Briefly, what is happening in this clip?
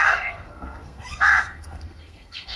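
Indian ringneck parakeets calling.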